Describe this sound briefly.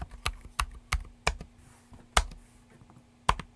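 Fast typing on a stock Keychron V7 70% mechanical keyboard with Gazzew U4Tx tactile switches on 65 g springs and PBT keycaps.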